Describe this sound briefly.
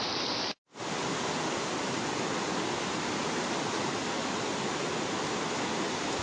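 Swollen river rushing over rocks and through rapids.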